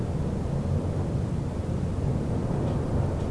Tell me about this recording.
night. I awoke. there was snowy storm outside